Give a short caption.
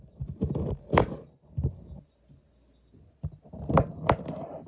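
Kitchen knife peeling and cutting a Japanese pear and a kiwi on a cutting board: crisp scrapes and knocks of the blade against the fruit and the board, in short bunches with quiet pauses between.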